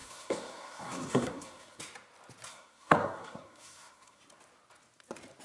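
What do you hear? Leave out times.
Wooden ceiling-beam framing being handled and pressed into place against a drywall ceiling: scattered knocks and rubbing of wood.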